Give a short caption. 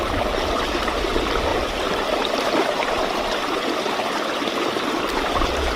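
Small rocky stream running and trickling over stones: a faint, steady water sound.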